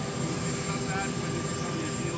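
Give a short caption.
Steady drone of a running jet aircraft, with a thin high whine over it.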